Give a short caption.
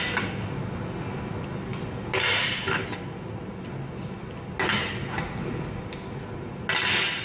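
Green plastic blade cartridges of a hand-crank vegetable spiralizer being handled and set down on a wooden table.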